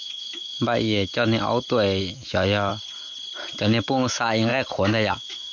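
A steady, high-pitched trill of night insects that runs without a break, with a woman's voice talking loudly over it in two stretches.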